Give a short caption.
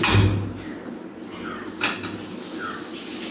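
Small bowls clinking and knocking against a glass mixing bowl as fruit-salad ingredients are tipped in. There are about five separate clinks with a short ring.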